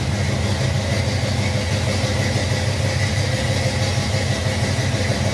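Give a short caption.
Pontiac 400 cubic inch V8 engine idling steadily.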